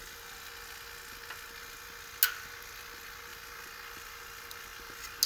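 Vacuum pump running steadily while evacuating an air-conditioning system. A sharp click comes about two and a half seconds in and two more close together near the end, as the micron gauges' brass hose fittings are handled.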